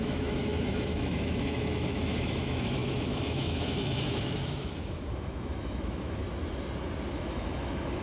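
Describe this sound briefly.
Jet airliners taxiing with their turbofans at idle. First a Thai Airways Airbus A350 rolls past.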